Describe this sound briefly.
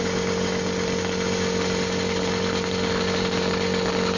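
Telwin plasma cutter with built-in compressor, fitted with a replacement Trafimet S45-style torch, cutting sheet metal.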